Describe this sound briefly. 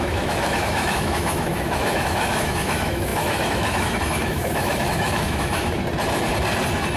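Covered hopper cars of a Norfolk Southern freight train rolling past at speed, a loud, steady rumble with the wheels clacking over the track.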